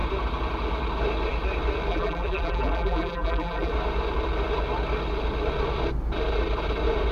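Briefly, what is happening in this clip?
Indistinct talk, like a car radio, playing inside a stationary car's cabin and cutting in and out abruptly, over a steady low rumble.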